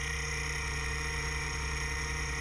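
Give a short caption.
Align T-Rex RC helicopter's motor and rotor head running at steady speed in flight, a loud, even, high whine heard from the camera mounted on the helicopter itself.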